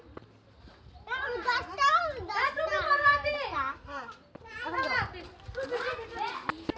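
A young child's high voice making long, wavering wordless sounds from about a second in, then two shorter bursts near the end.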